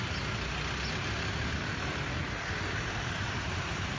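Steady city road traffic: a continuous low rumble of passing vehicles, with no single vehicle standing out.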